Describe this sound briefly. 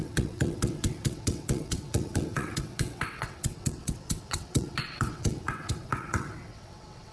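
Garlic being pounded with a pestle in a stone mortar.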